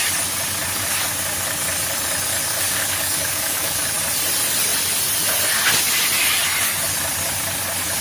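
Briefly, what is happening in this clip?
Compressed-air blow gun hissing steadily as it blows dust out of a truck filter, fed by a coiled air hose from the truck's air system. A diesel truck engine idles underneath.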